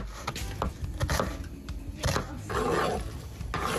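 Kitchen knife chopping scallions and onion on a wooden cutting board: several sharp, irregular knocks of the blade on the wood. In the second half, the chopped pieces are scraped across the board with the blade.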